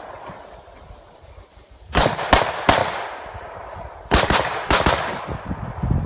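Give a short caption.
Rapid rifle fire on an IPSC practical-shooting course: shots in quick pairs and threes, each with a rolling echo that dies away before the next group.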